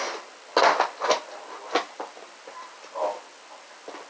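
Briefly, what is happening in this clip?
Cardboard TV box and its packing being handled: irregular scrapes, rustles and knocks.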